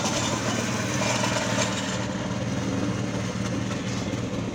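An engine running steadily at idle.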